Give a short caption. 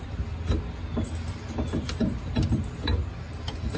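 Metal camper tie-down bracket being slid and worked into place on a pickup's bed rail: scattered clicks, taps and scrapes of metal against the rail.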